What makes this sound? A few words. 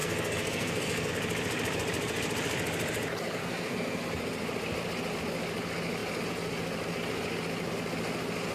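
excavator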